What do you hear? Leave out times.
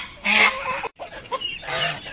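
A flock of domestic geese honking, with many short calls overlapping one after another.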